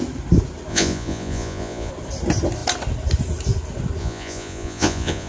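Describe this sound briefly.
Hard plastic casing of a slim external DVD drive clicking and tapping as it is handled and opened.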